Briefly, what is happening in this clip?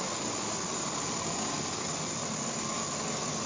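A 1 million BTU heating torch, fed by propane and compressed shop air, burning full on with a loud, steady rush heavy in hiss. It is playing on a cast iron clutch bell housing to preheat it for brazing.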